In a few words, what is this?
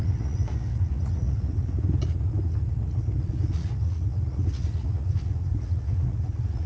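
boat engine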